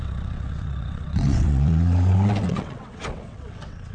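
Land Rover Discovery TD5's five-cylinder turbodiesel running under load, then revved hard about one and a half seconds in, the pitch rising and holding for about a second and a half before it backs off. A few knocks as the revs drop.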